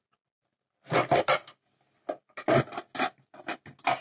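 Short rubbing and scraping noises in small clusters, the loudest about a second in and again near three seconds.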